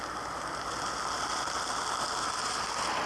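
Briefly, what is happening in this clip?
Distant jet engines of a Boeing 777 airliner.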